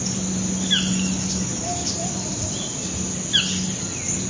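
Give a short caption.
Rainforest ambience.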